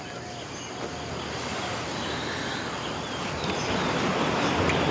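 Ocean surf rushing steadily and growing louder, with a few faint bird chirps in the first second.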